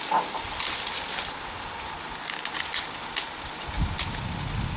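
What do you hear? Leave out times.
Scattered sharp clicks and snaps, about a dozen, irregularly spaced.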